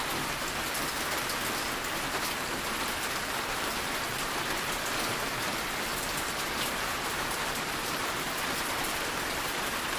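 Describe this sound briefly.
Steady rain striking the car's roof and windshield, heard from inside the cabin, with many small drop ticks over an even hiss.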